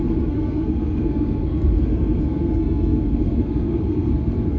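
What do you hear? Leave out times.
Cabin noise of a Boeing 737-900 taxiing: a steady low rumble of the engines at idle and the wheels rolling over the taxiway, with a faint steady hum over it.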